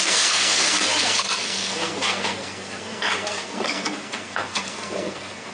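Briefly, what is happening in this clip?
Noodles, cabbage and beef sizzling loudly on a steel teppan griddle as they are tossed with metal spatulas.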